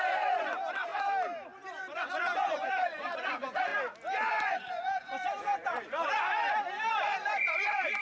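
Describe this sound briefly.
Voices shouting and calling out on and beside a rugby pitch, several overlapping, with only brief pauses.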